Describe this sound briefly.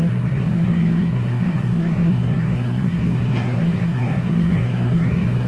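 A repeating crane warning alarm.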